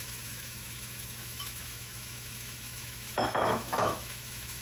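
Chopped onion and bell pepper sizzling steadily in hot oil in a pan as they are stirred, with two short, louder scrapes of a utensil against the pan about three and a half and four seconds in.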